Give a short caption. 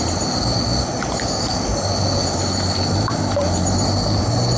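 Insects trilling steadily in a high, even tone, with scattered faint clicks and taps.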